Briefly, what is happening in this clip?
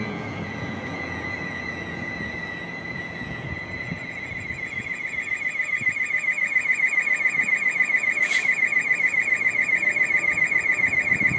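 A steady high-pitched tone pulsing rapidly, alarm-like.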